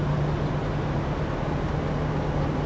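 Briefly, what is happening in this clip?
A vehicle running, heard from the driver's cab.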